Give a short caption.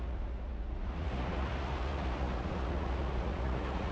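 Jump plane's engine and propeller drone, heard from inside the cabin during the climb to altitude, a steady low hum under a loud rush of noise.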